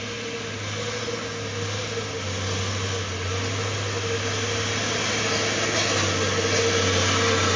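Mitsubishi Fuso 6x4 dump truck's diesel engine labouring as the truck crawls through deep mud ruts, a steady drone that grows gradually louder as it approaches.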